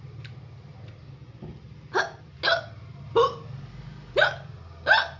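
A woman hiccupping five times in quick succession, starting about one and a half seconds in, one every half second to a second, over a low steady hum.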